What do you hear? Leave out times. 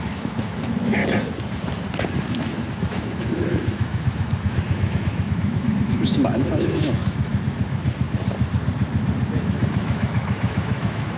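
A faint, indistinct voice over a low, constantly fluttering rumble, with a few light clicks.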